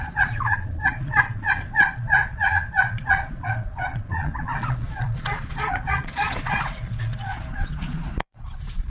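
Domestic turkey calling: a long, even series of short notes, about three or four a second, that thins out near the end.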